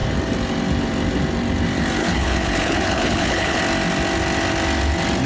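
Honda GX35 35cc four-stroke outboard motor running steadily with the boat under way. Its note gets a little stronger about two seconds in and wavers near the end. A low rumble runs underneath.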